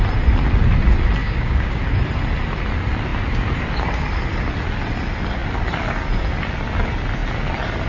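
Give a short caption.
Steady hiss of heavy rain falling on a wet city street.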